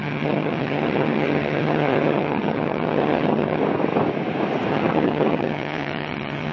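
Twin jet engines of an Airbus A320-family airliner at taxi power as it taxis and turns close by: a steady jet rush and whine.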